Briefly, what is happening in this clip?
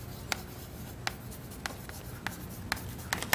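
Chalk writing on a chalkboard.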